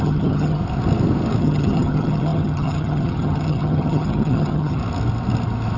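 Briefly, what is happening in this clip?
Steady low rumble of a bicycle rolling along a paved path, picked up by a handlebar-mounted GoPro Hero 2.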